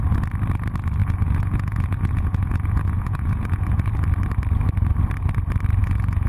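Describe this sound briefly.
Motorcycle engine running at road speed under heavy wind rush on the handlebar-mounted camera's microphone.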